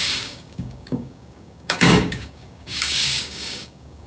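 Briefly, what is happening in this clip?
Staple gun firing staples through canvas into a plywood board.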